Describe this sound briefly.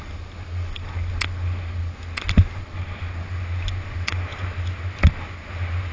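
Skiing down a snowy piste, heard through a GoPro action camera: a steady rushing hiss of snow and wind over a low rumble, broken by sharp knocks over bumps.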